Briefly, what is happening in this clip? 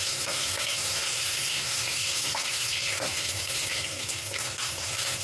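Catfish pieces frying in hot oil in a non-stick kadai: a steady sizzle with crackling spatters, which the cook says are spitting a lot, while a silicone spatula stirs and lifts the pieces.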